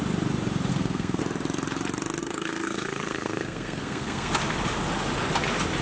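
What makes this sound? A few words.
construction machinery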